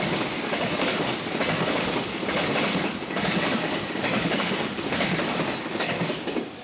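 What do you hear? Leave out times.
A level-crossing warning bell rings.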